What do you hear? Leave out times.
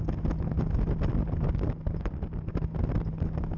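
Motorcycle engine running at a steady cruise, with wind buffeting hard on the microphone.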